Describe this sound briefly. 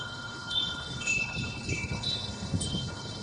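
Metal wind chimes ringing in a breeze.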